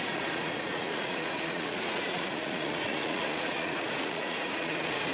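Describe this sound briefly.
Empty coal cars of a freight train rolling steadily past at close range: the continuous rumble and clatter of steel wheels on the rails.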